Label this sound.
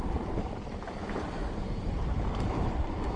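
wind noise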